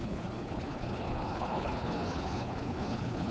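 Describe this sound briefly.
Amtrak passenger cars rolling past close by, with a steady rumble of wheels on rail.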